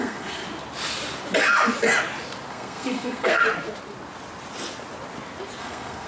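A person coughing in short, sharp bursts: a pair of coughs about one and a half seconds in and one more about three and a half seconds in.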